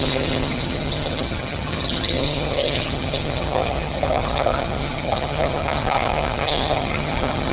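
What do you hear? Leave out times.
Carrot and orange juice poured in a steady stream from a jug into a tall glass, splashing as the glass fills.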